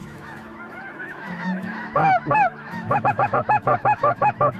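A flock of snow geese honking. Faint chatter at first, loud calls from about two seconds in, then a fast run of short calls near the end.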